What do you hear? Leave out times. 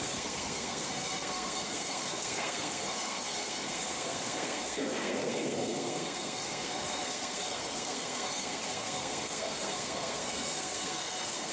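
Grain pouring from a rail hopper wagon's open bottom door into a receival pit: a steady hiss with a faint machinery hum under it. The hiss eases off as the wagon empties.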